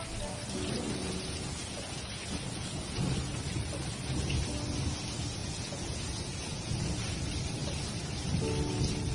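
Steady rain falling on a grass lawn and concrete patio, an even, continuous hiss of drops.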